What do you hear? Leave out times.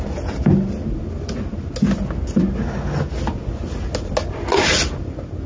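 Paper seal stickers being peeled and torn off a cardboard smartphone box, with small scratching and handling clicks on the box.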